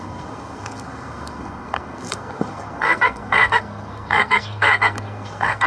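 Frog croaks from a frog-shaped garden ornament: a quick series of short, loud croaks, often in pairs, starting about two and a half seconds in over a steady background hiss.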